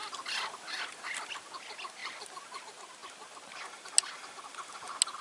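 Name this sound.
partridge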